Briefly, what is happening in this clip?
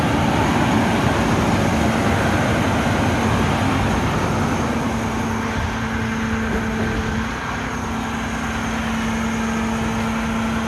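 Mack rear-loader garbage truck's diesel engine running at a steady raised speed while a worker loads the rear hopper.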